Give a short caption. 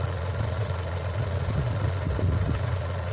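Volkswagen 1.4 TSI (CAXA) turbocharged four-cylinder petrol engine idling steadily.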